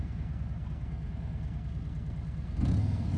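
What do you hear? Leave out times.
Harley-Davidson Milwaukee-Eight 107 V-twin idling steadily.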